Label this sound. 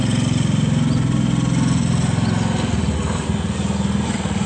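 engine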